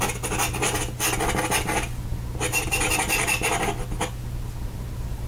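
Two bursts of scratching, the first about two and a half seconds long and the second about one and a half, over a faint steady low hum.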